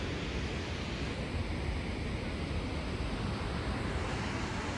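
Loud, steady rush of water pouring through the open spillway gates of Srisailam Dam, mixed with wind on the microphone.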